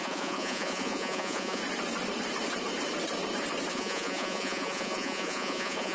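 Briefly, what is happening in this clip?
Cold pilger mill running at full speed, its crank-driven roll stand working back and forth on a steel tube: a loud, steady, dense mechanical clatter.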